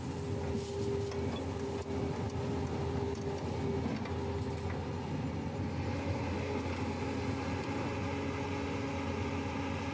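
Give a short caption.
Tata Hitachi crawler excavator's diesel engine running steadily under working load. A whine rises and fades repeatedly as the boom swings and the bucket digs.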